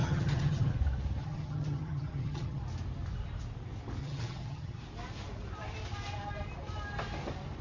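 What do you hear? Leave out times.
Motor scooter engines running close by.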